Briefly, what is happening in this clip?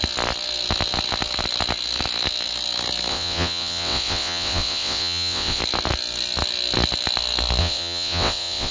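Ultrasonic cleaner running with a sheet of aluminium foil in its basket: a steady high-pitched whine under dense, irregular crackling, the sound of cavitation in the bath, which is eating holes in the foil.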